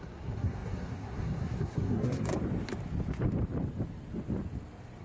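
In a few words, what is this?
microphone wind noise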